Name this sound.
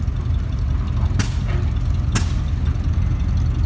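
vintage engine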